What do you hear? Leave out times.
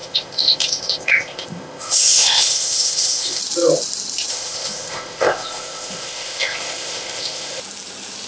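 Hot mustard oil crackling and spitting in a steel pot.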